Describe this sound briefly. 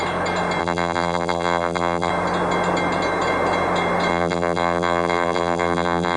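Passenger train cars rolling slowly through a road grade crossing, a steady rumble that grows gradually louder. Behind it runs a fast, even ticking ring, typical of the crossing signal's bell.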